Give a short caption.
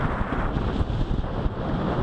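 Wind buffeting the microphone over the roar of the Lightning Rod wooden roller coaster train running at speed along its track, loud and continuous with constant clattering.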